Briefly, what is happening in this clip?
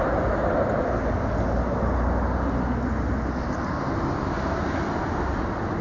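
Outdoor city ambience by a river: a steady rumble of traffic with indistinct voices mixed in.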